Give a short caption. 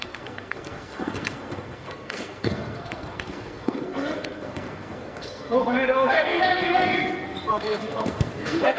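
Players shouting during an indoor five-a-side football game, with repeated sharp thuds of the ball being kicked and striking the boards, echoing in a large hall.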